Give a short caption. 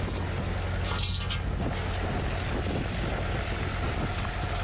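2.5-litre four-cylinder diesel engine of a 1969 McCormick 434 tractor running steadily.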